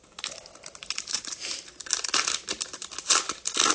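Crinkly wrapper of a Panini Mosaic football cello trading-card pack being torn open and pulled apart by hand: a dense run of sharp crackles that starts about half a second in and is loudest in the second half.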